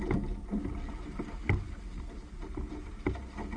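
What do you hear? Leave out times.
Water rushing and splashing along the hull of a Catalina 22 sailboat under way under sail, with irregular louder splashes.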